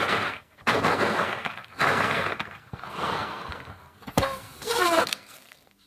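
Rubber balloon pressed and squished into glossy slime in a plastic tub: loud wet squelching bursts about once a second. About four and a half seconds in there is a sharp snap, then a short squeaky whine that falls in pitch.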